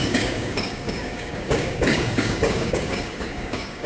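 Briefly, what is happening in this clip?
JR West 227-series electric trains running past close by, wheels clacking steadily over the rail joints.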